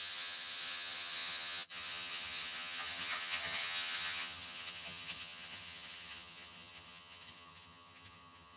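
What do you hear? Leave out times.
Beef steak searing in a hot pan.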